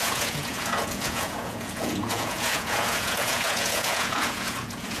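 Gift-wrapping paper crackling and ripping as a present is unwrapped by hand, in a run of short rustles with the loudest rip about four seconds in.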